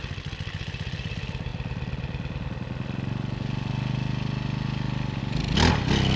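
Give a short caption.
Honda GX four-stroke string trimmer engine, freshly repaired.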